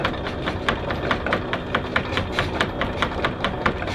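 Electric anchor windlass hauling in anchor chain: a steady run of clicks as the links pass over the gypsy, about six a second, over a low steady motor hum.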